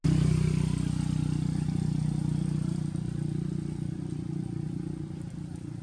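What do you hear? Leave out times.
A low, steady engine hum from a motor vehicle, fading gradually.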